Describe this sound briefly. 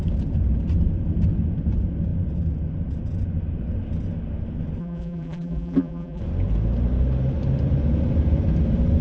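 Car engine and road noise heard from inside the cabin.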